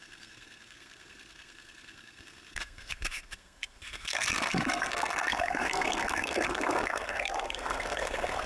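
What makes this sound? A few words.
water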